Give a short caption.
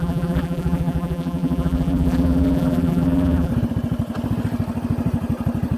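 Motorcycle engine running under way at a steady speed.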